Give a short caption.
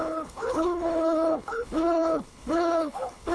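Hunting hounds baying up close at a treed cougar. One long bawl that falls in pitch opens it.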